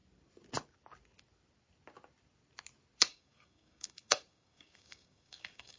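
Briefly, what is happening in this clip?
Purple glitter slime squeezed out of its container and stretched by hand.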